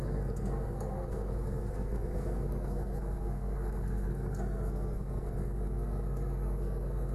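Steady running drone of a New Routemaster diesel-electric hybrid bus on the move, heard from inside the passenger saloon: a loud, even low hum from the drivetrain with road noise, holding steady without gear changes.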